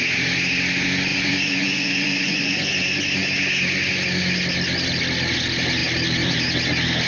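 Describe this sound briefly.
Honda VFR1200's V4 engine heard onboard at track speed, its pitch climbing and falling with throttle and gear changes.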